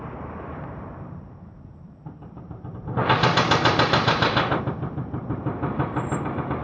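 Demolition machinery: a rapid mechanical rattling, about seven knocks a second, starts sharply about three seconds in, loud for about a second and a half, then keeps going more quietly.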